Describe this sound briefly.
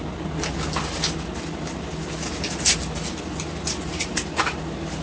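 Artificial flower stems being handled and pushed into floral foam: scattered light clicks and rustles at irregular times over a steady low hum.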